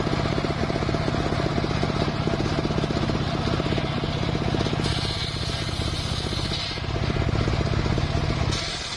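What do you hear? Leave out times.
Homemade engine-driven circular sawmill running as its large blade rips a log lengthwise into boards.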